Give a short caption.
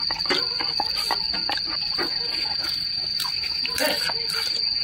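A steady, high-pitched insect trill, with scattered clicks and smacks of close-up chewing and of fingers picking food from a steel plate.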